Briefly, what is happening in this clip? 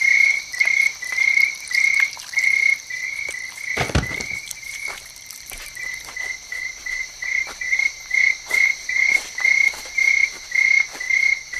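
Night-time chorus of chirping insects or frogs.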